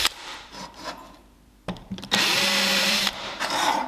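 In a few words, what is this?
band saw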